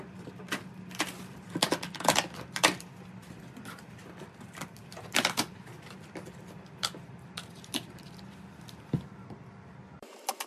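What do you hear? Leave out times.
Brittle old floor covering cracking and snapping as it is pried up and peeled back by gloved hands, with small pieces clattering down. It is a fast, irregular run of sharp cracks and clicks.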